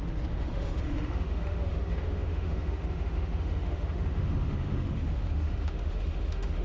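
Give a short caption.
UTB 445 tractor's diesel engine running steadily, heard from inside the cab, with a couple of sharp knocks.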